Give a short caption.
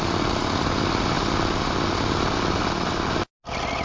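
1915 Jem JAP vintage motorcycle engine running steadily under way.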